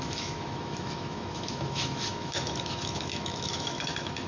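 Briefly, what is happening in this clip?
Steady hum of a ship's machinery on deck, with a faint held tone.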